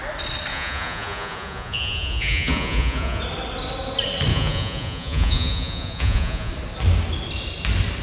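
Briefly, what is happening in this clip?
Basketball being dribbled on a wooden gym floor, a low thud with each bounce, among many short high squeaks of players' sneakers on the floor.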